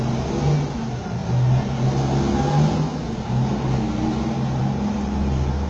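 Semi-truck's diesel engine running as the truck pulls past, its low engine note growing louder about half a second in and then holding steady.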